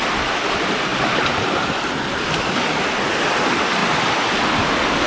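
Small Black Sea waves washing onto the beach: a steady, even wash of surf.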